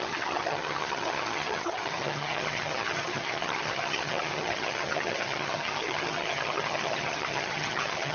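Running water trickling and splashing steadily, a continuous rushing hiss flecked with small droplet ticks.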